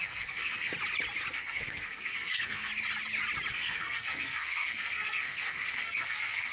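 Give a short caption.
A large flock of 22-day-old broiler chickens calling together: a steady, dense chatter of many overlapping high-pitched calls. A few short knocks stand out.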